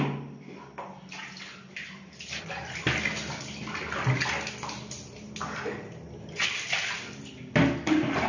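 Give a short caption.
Water splashing in irregular bursts as a mug scoops water from a plastic bucket and hands splash it onto a face.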